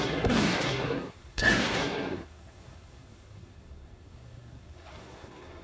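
Three handgun shots in quick succession, each a sharp report with a ringing tail. The first two come close together and the third follows about a second later.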